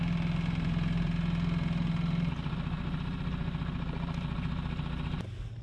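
Honda four-stroke outboard motor running steadily on a small aluminium boat. The hum drops a little about two seconds in, then cuts abruptly to a quieter, lower hum near the end.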